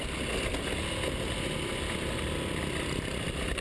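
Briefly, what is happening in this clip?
Small motorcycle engine running as it is ridden.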